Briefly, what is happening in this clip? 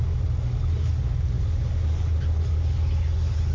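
A fishing boat's diesel engine running with a steady low drone, with a few faint knocks from work on deck.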